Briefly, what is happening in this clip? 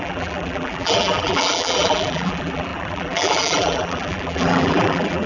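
Metal parts of a wheel balancer's motorcycle adapter being handled on the balancer shaft.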